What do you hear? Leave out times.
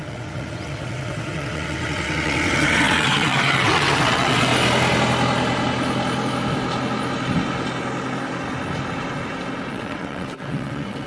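Road vehicle passing close by.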